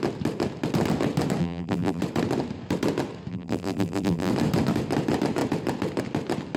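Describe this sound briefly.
Aerial fireworks going off in a rapid, near-continuous barrage of bangs and crackles.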